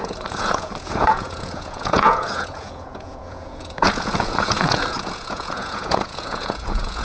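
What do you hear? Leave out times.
Enduro mountain bike rattling down a rocky singletrack.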